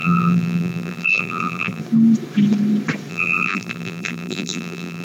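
A cat giving three short, high mews, each a steady tone, with light knocks and handling sounds between them.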